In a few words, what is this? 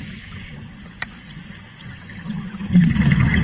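underwater ambience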